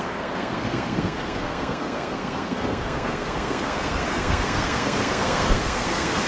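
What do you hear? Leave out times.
Mountain stream rushing over rocks in small cascades, a steady close rush of water.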